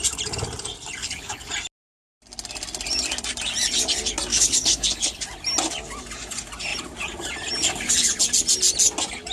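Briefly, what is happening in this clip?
Budgerigars chattering: rapid high chirps, warbles and squawks.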